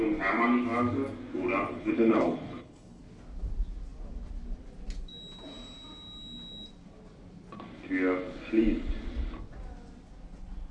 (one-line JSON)
{"title": "Rosenthaler Platz, Aufzug U8", "date": "2008-07-13 18:30:00", "description": "Sonntag, 13.07.2008, 18:30\nAufzug zwischen U8 und Zwischenbene, männliche Ansagerstimme. Umsteigen erforderlich, wenn man Strassenniveau erreichen möchte.", "latitude": "52.53", "longitude": "13.40", "altitude": "40", "timezone": "Europe/Berlin"}